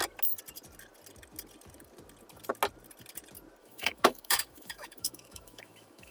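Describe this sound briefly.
Metal hand tools clicking and clinking at irregular intervals: a 13 mm ring spanner and ratchet working the manual transmission's oil level bolt.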